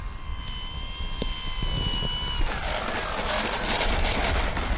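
Electric motor and propeller of a radio-controlled warbird model giving a steady high whine that cuts off abruptly about two and a half seconds in. Wind rumbles on the microphone throughout.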